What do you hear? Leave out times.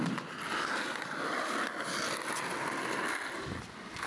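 Skateboard wheels rolling over a concrete skatepark, with sharp clacks of the board hitting the surface again and again as the skater pops and lands tricks. The rolling comes in two long runs.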